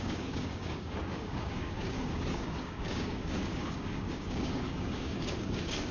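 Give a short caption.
A tram heard from inside the car while running along the track: a steady low rumble of wheels on the rails and running gear, with scattered clicks and rattles.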